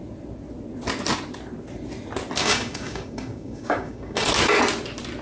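Plastic zipper bag of dry fry batter mix crinkling and rustling in short bursts as raw chicken strips are put into it and the bag is handled, the loudest rustle about four seconds in.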